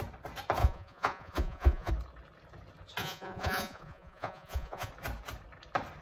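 Chef's knife rough-chopping fresh cilantro on a cutting board: irregular knocks of the blade on the board, with a brief scrape about three seconds in.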